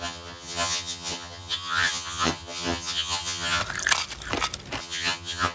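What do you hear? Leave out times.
Thin, brittle sheet ice being bitten and chewed: a dense, irregular run of sharp crunches and crackles.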